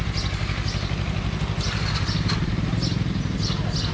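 Motorcycle engine running steadily at low revs, a fast even low pulsing, with faint short high chirps scattered over it.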